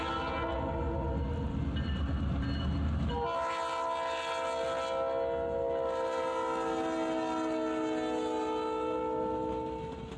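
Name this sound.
train horn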